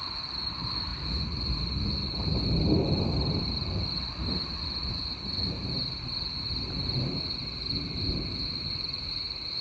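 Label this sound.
thunder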